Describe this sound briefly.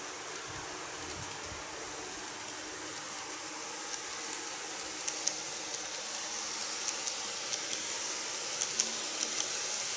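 N-gauge model train of the Keikyu 2100 series running on track: a high motor and wheel hiss with many sharp clicks of the wheels over rail joints, growing louder as it passes close and fading again.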